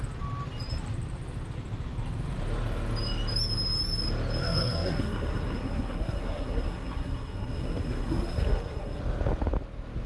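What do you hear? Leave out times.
Motor scooter riding along a road past trucks and traffic, its engine and road noise running steadily, with a vehicle horn tooting.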